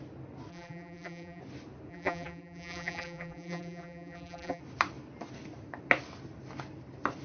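A steel spoon stirring flour-coated raw peanuts in a bowl: soft scraping and rustling of the coated nuts, with several sharp clinks of the spoon against the bowl, the loudest a little before the end.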